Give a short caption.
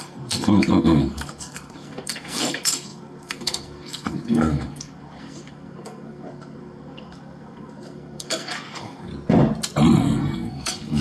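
Close-miked eating: wet lip smacking and chewing clicks, with several short low hums and grunts of enjoyment.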